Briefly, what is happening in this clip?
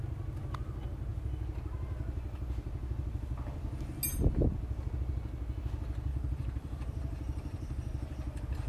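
A motor vehicle engine idling with a steady low hum. Small clicks and rattles from plastic parts and a wiring connector being handled sound over it.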